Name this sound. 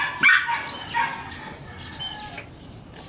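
dog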